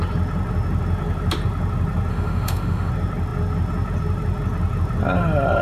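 Steady low hum of powered shop machinery with a faint, steady high whine, broken by a couple of sharp clicks from a computer keyboard being typed on.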